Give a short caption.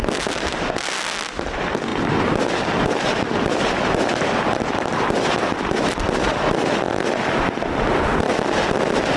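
Winda "Fortune & Prosperity" 138-shot fireworks cake firing in rapid succession: a dense, continuous stream of launch thumps and aerial shell bursts.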